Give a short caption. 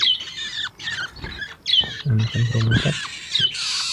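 Chicken chicks peeping.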